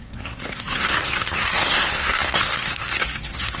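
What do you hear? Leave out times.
Paper sandwich wrapper being crumpled in the hands.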